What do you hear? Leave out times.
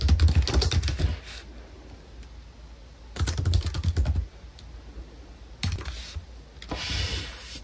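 Typing on a laptop keyboard.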